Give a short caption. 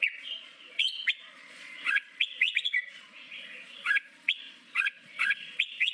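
Red-whiskered bulbul singing: a continuous run of quick, bright chirping phrases.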